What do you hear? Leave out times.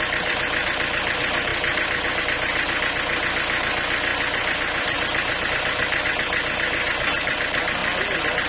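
Band sawmill's engine running steadily with an even, unchanging hum.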